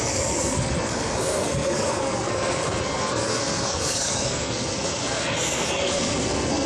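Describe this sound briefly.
Freight train approaching and passing close by.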